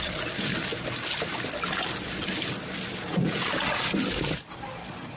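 Kitchen tap running into a plastic basin as a terry towel (a cloth diaper insert) is rinsed and squeezed in the water, with splashing and sloshing. The tap is shut off about four and a half seconds in, leaving only a few small knocks.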